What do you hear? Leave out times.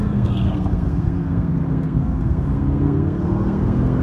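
Mercedes-AMG GT's twin-turbo V8 heard from inside the cabin while being driven hard, its pitch repeatedly rising and falling as the car accelerates and slows.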